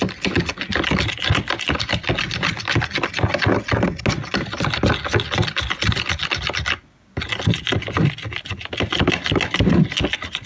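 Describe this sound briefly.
Slime of glue, shaving cream, water and paint being stirred fast in a bowl: a rapid, continuous wet clicking and scraping.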